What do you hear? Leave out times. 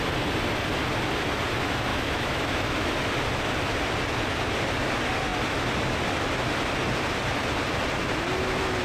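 The chute de la rivière aux Émeraudes, a waterfall spilling over rock ledges into a pool, makes a steady rushing of falling water.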